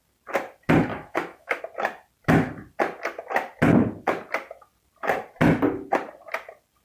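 Stock Eon Pro foam dart blaster being primed and fired repeatedly: a series of sharp plastic clacks and thunks, the four loudest about a second and a half apart with lighter clicks between them.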